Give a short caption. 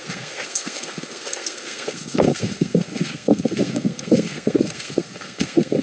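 Footsteps crunching in snow: scattered soft crunches.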